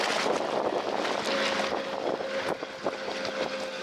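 Wind gusting on the microphone over choppy lake water, with a motorboat engine running steadily from about one and a half seconds in.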